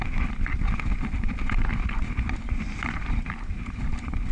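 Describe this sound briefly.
A mountain bike riding fast over bumpy dirt singletrack: a steady low rumble of tyres and ride noise, with frequent sharp clicks, knocks and rattles as the bike goes over bumps.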